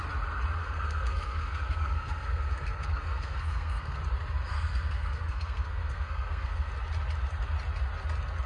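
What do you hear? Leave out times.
HO-scale Athearn blue box model diesel locomotives running on the layout track, giving a steady low rumble with running noise.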